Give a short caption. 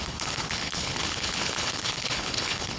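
Savannah bushfire crackling: a steady hiss broken by many sharp, irregular pops, with a faint steady high tone running underneath.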